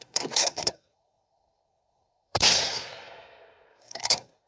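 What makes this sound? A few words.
rifle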